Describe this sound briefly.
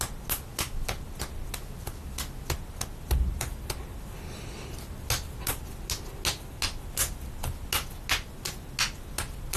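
Open palms slapping bare cheeks again and again.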